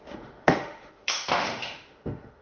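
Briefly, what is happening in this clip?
Hard plastic knocks and clacks as a flathead screwdriver pries at a kayak's side carry handle and the parts bump against the plastic hull.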